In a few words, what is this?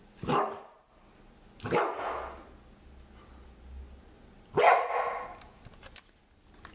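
dog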